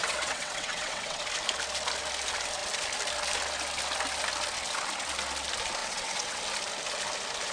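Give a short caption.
Water pouring steadily from an aquaponic system's filter outlet pipe and splashing into the fish pond.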